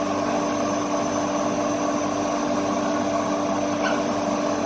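Laser engraving machine running: a steady mechanical hum with a few steady tones. A brief faint sound comes about four seconds in.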